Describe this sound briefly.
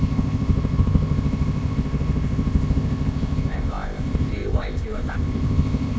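Kawasaki Z300 parallel-twin engine idling steadily while its electric radiator cooling fan, a used Yamaha R1 fan, runs with a steady whine on top. The engine has warmed up enough for the fan to switch on.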